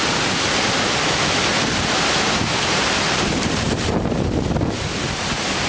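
Storm-force wind and heavy, driving rain, a loud, steady rushing hiss, with gusts buffeting the microphone. The high hiss eases briefly about four seconds in, then returns.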